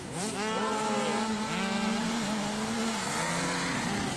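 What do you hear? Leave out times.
Several pit bike engines revving hard together, the pitch rising and dropping again and again as the riders accelerate and back off through the corners.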